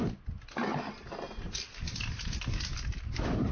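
Spray-paint work with fire on a canvas: several short hissing, rumbling whooshes, the loudest near the end, as the fresh orange paint is set alight.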